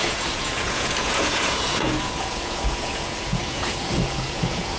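Large knife cutting through the dry, hardened outer crust of a dry-aged ribeye on a metal sheet pan: low cutting and handling sounds, with one sharp click about two seconds in.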